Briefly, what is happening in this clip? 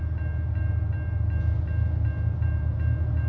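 Diesel freight train approaching a level crossing: a steady low rumble under the crossing's warning bell.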